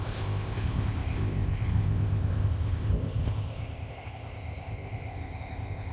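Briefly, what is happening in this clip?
Farm tractor's diesel engine running steadily with a low drone.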